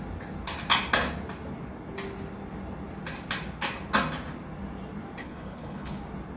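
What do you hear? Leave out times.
Irregular metallic clicks and knocks of a hand tool and fasteners as a pellet stove's convection blower motor is snugged down in its steel housing.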